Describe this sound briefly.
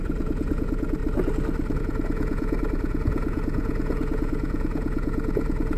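Small boat's outboard motor idling steadily, with a fast, even pulse and an unchanging level.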